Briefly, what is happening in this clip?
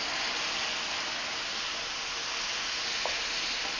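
Chicken broth poured into a hot stainless skillet of browned rice, bacon and onions, hitting the pan with a steady sizzle as it boils off into steam: the pan being deglazed.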